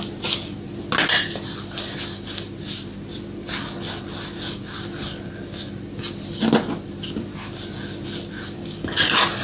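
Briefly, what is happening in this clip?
Hands rolling chilled dough into a log on a countertop: a soft rubbing and rolling, broken by a few sharper knocks.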